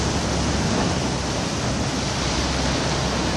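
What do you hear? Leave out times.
Steady rush of sea and wind, waves washing against a rock breakwater, with a low rumble underneath.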